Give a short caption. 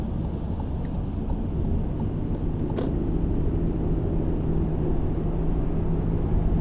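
A car driving on city streets: a low, steady rumble of engine and road noise.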